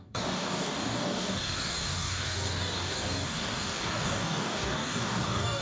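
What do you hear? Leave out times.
Ryobi 18V cordless drill drilling through the aluminium sheet of an airplane's baggage floor. It runs in a few short bursts.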